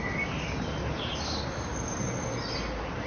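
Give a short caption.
Small songbirds chirping and twittering in short, scattered calls over a steady outdoor hiss and low rumble.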